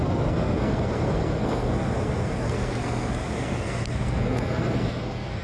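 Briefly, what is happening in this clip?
Steady low hum of a boat motor running, under a constant wash of wind and rain noise on the microphone.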